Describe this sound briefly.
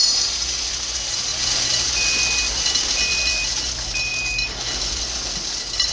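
Puffed-wheat cereal poured from its box into a bowl.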